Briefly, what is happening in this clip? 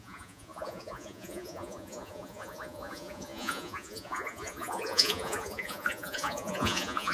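Water in a hydrographics dip tank sloshing and splashing as a snowmobile hood is pushed down through the floating print film and drawn back out.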